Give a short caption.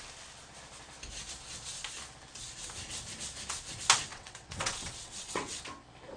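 A hand scraper scraping old coating off a brick stove.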